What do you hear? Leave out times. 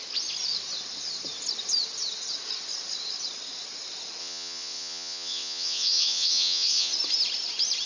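Field ambience by a pond: a steady high-pitched insect trill.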